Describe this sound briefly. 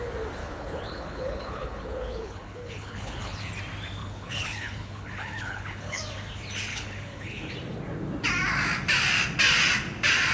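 Birds calling in the open air.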